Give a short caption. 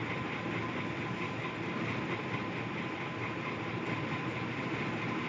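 Steady, machine-like hum and hiss with a faint constant high tone, unchanging throughout.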